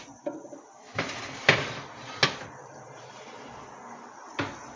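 A few light knocks and clunks of a metal baking tray and wire oven rack being pushed into a built-in oven and the oven door being handled, the sharpest knock about halfway through.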